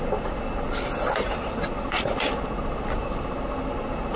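Pages of a hardcover book being turned and handled: a few short, soft papery flicks and taps, about one, two and four seconds in.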